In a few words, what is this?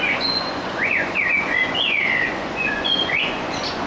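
bird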